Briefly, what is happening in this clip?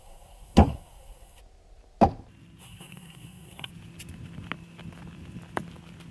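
Axe striking and splitting firewood rounds on a chopping block.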